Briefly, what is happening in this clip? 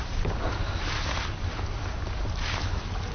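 A cast net being hauled back by its rope to the side of a kayak: water and rope-handling noises over a steady low wind rumble on the microphone.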